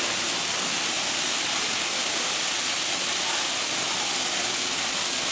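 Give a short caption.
Liquid squirted onto a hot teppanyaki grill plate sizzling and flaring into a tall flame, making a loud, steady hiss as the plate is flame-sterilised.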